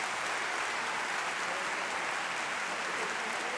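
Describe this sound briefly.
Audience applauding.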